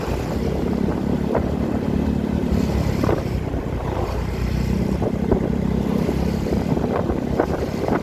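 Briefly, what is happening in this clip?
Yamaha scooter's small single-cylinder engine running at low speed in traffic.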